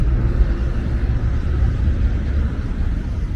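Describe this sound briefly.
Road traffic.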